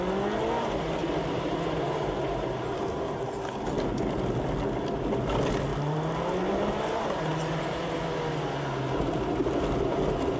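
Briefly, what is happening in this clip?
Car engine and tyre noise heard from inside the cabin while driving.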